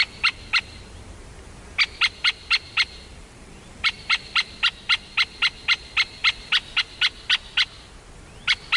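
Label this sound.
woodpecker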